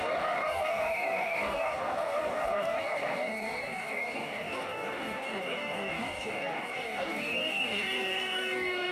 Protests in Zagreb, 3 March (3) - up to 10000 protesters
shouting and whistling, passing by a street singer and crossing Jelacic's square